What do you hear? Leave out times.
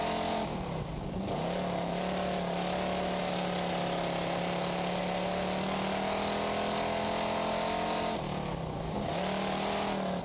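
Pure Stock dirt-track race car's engine heard from inside the cockpit, running at high revs. The revs dip briefly several times and climb back each time as the driver lifts off for the turns, over steady road and wind noise.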